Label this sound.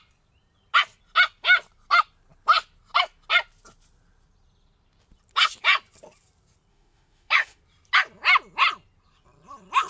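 dog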